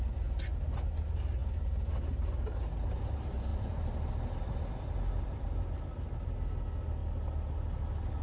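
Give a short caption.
Semi truck's diesel engine running, heard inside the cab: a steady low rumble.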